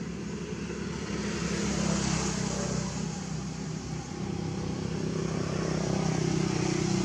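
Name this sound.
vehicle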